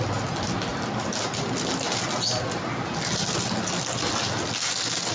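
Spoon and knife scraping soft wet clay, with small soft clicks. From about three seconds in, a sheet of plastic film rustles and crinkles, loudest near the end.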